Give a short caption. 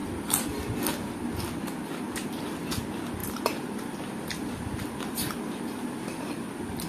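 Crisp fried papad crunching as it is bitten and chewed.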